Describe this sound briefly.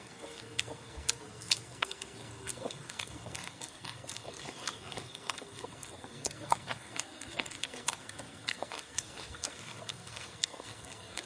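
Men eating with their hands: chewing and lip-smacking while tearing and biting roasted dried fish.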